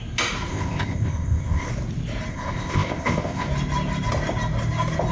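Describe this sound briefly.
A spatula knocking and scraping around an empty nonstick wok.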